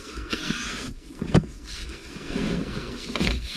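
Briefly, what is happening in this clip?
A paper wipe scrubbing grime off the plastic console around a manual gear lever: stretches of rubbing and scuffing, broken by a few light knocks.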